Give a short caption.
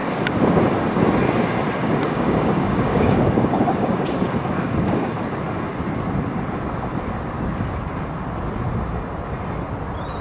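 Class 66 diesel locomotives and tank wagons of a railhead treatment train running away along the track.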